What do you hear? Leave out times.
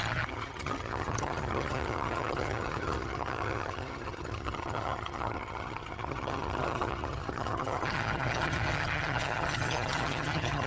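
Varla Eagle One electric scooter riding down a loose gravel trail on knobby off-road tyres: a steady rush of wind buffeting the microphone over the crunch and rattle of tyres on stones.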